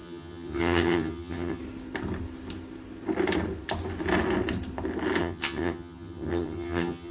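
Plastic piping bag of heavy-body acrylic paint being squeezed through a large petal tip while the plate under it is turned, giving short rustling and scraping bursts, one every second or so, starting about half a second in.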